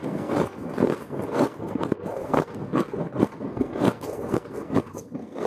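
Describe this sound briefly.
Close-miked crunching of shaved ice being bitten and chewed, mixed with a metal spoon scraping and scooping through the ice.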